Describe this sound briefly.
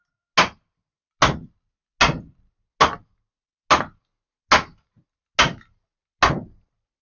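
Wooden mallet striking the back of a froe over and over, driving it down to split a green-wood leg blank.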